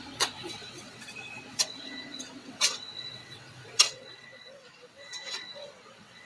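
Metal shovel blades striking and scraping into a mound of stony, gravelly earth: about five sharp clinks roughly a second apart, some with a brief metallic ring, the loudest about four seconds in.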